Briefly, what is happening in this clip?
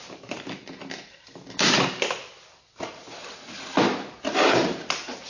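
Cardboard and plastic packaging being handled: irregular rustling, scraping and knocks as a toy chainsaw is unboxed, with its fastening ties cut with pliers.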